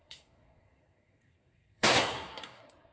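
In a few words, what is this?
pistol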